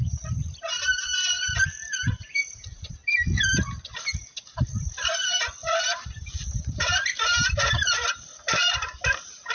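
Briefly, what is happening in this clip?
Scattered animal calls over a steady high-pitched drone.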